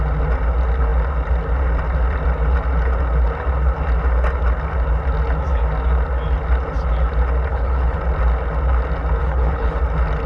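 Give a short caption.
Steady low rumble of wind buffeting a handlebar-mounted camera's microphone, mixed with road noise from a road bike rolling along asphalt.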